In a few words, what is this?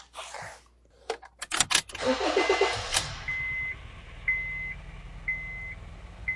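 car engine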